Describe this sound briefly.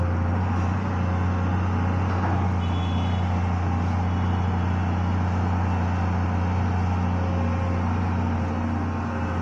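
Kobelco long-reach excavator's diesel engine running steadily, a constant low drone, while the machine swings its boom and works its bucket.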